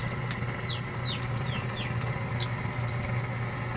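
Hot dogs sizzling in oil in a wok over a portable gas stove, over a steady low hum. A chicken peeps repeatedly through it, short falling peeps a few times a second.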